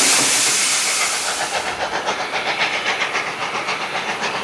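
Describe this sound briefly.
A standing steam locomotive blowing off a loud, steady hiss of steam. After an abrupt change, a steam locomotive hauls a passenger train towards the listener, its steady exhaust beat growing louder as it nears.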